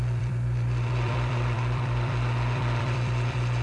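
Steady low electrical hum with an even hiss of blowing air, from running microsoldering bench equipment, unchanging throughout.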